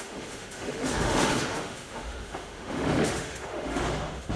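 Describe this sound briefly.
Sonic steel garage tool cabinets being slid and shifted into position.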